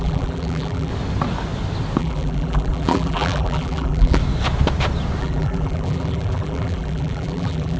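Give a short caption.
Tennis balls struck by racquets and bouncing on the court.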